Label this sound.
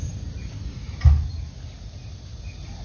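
ambient noise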